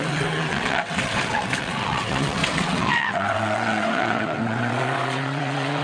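Mitsubishi Lancer Evolution rally car taking a tight hairpin, tyres squealing and skidding through the corner. About three seconds in, its turbocharged four-cylinder engine accelerates hard away, rising steadily in pitch.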